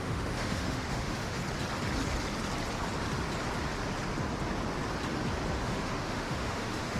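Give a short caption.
Sea waves surging and rushing through a channel among shore rocks: a steady wash of water, the surf coming in fast, wave after wave.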